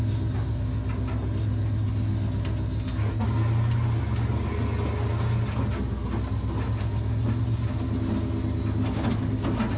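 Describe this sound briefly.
Turbocharged 5.9-litre Magnum V8 of a 1951 Dodge one-ton truck running at a low, fairly steady speed as the truck drives over rough ground.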